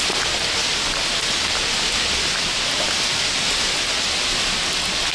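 Steady hiss of rain and water pouring into the derelict building, with a few faint clicks.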